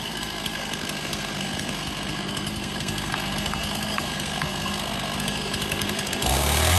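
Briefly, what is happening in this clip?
Chainsaw cutting into the trunk of a standing dead red maple at full throttle, its pitch dipping again and again as the chain loads up in the wood.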